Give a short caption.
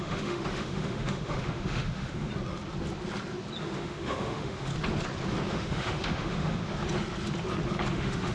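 Mountain bike rolling over a bumpy dirt track at about 13 to 15 km/h, heard from a camera on the rider: a steady low rumble of tyres and wind on the microphone, with frequent short rattles and knocks from the bike over the bumps.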